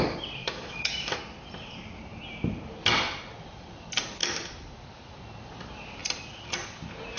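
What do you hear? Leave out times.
Small combination wrench clinking and scraping on the bolts of an outboard lower unit's mounting flange as they are tightened: irregular runs of light metal clicks with short pauses.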